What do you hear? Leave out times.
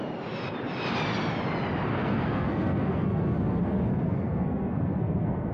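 F-14 Tomcat jet engines on an aircraft carrier's flight deck.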